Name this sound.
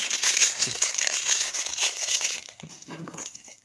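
plastic wrapper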